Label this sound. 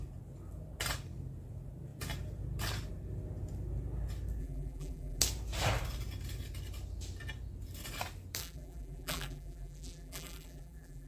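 hoe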